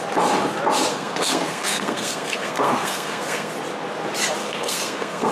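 Sharp thuds on a wrestling ring's mat, three clear hits about half a second, one second and three seconds in, with smaller knocks between them, over scattered shouts in a large hall.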